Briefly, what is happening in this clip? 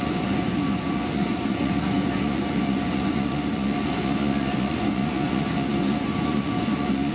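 A Boeing 777-300ER's GE90-115B turbofan engines heard inside the cabin over the wing: a steady whine over a low rumble as the jet taxis.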